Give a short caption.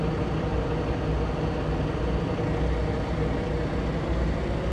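Heavy diesel truck engine idling steadily.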